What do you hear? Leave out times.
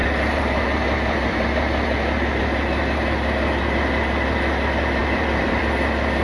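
Wrecker tow truck's engine running steadily at idle while it powers the winch, slowly pulling a rolled pickup up an embankment. A low drone with a steady high whine over it.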